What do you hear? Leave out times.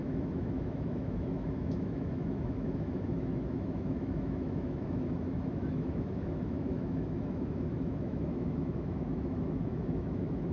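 Steady cabin noise of a Boeing 737-700 in flight, heard from a window seat over the wing: a low, even roar of airflow and its CFM56-7B turbofan engines, with a faint steady hum.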